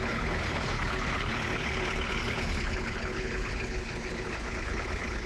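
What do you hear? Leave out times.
Flatbed recovery trucks creeping past one after another, their diesel engines running at low revs as a steady low rumble.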